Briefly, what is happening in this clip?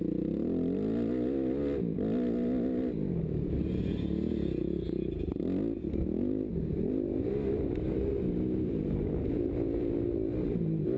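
Yamaha YZF250 four-stroke single-cylinder motocross engine under hard riding, revving up and dropping back again and again through the gears.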